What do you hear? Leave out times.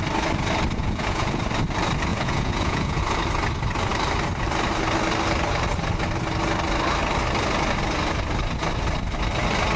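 Ford Ranger pickup driving, with engine and road noise heard from inside the cab.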